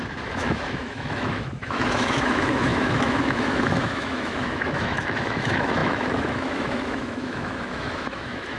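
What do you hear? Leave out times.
Mountain bike rolling fast over a rocky dirt trail: tyres crunching on gravel, with frequent clicks and rattles from the bike over bumps and wind rushing over the microphone.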